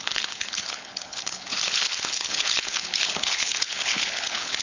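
Foil wrapper of a Topps Luxury Box trading card pack crinkling and tearing as hands open it: a dense, crackly rustle with a short lull about a second in.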